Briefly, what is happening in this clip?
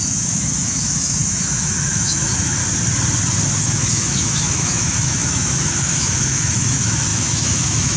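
Steady outdoor background noise: a constant high hiss over a low rumble.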